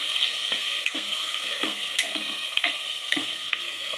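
Onions, chillies, garlic and ginger sizzling in hot oil in a metal pot, stirred with a spoon that knocks and scrapes against the pot's side at irregular moments.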